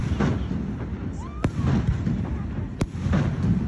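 Aerial fireworks shells bursting: three sharp bangs about a second and a half apart, over a steady low rumble.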